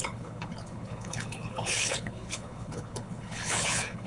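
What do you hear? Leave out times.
Close-miked eating of gelatinous ox-feet balbacua by hand: scattered wet clicks and smacks from chewing and from fingers working the saucy meat.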